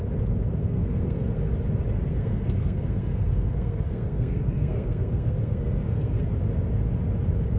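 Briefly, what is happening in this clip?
Steady road noise inside a moving car's cabin, driving at about 60 km/h: tyres on the road and a low, even rumble.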